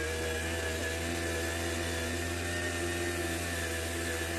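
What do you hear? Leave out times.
Tomos CTX 80 moped's small two-stroke engine running steadily at an even speed while riding, its tone holding level.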